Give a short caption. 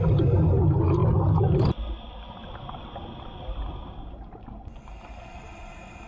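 Underwater noise picked up close to a snorkeler's head.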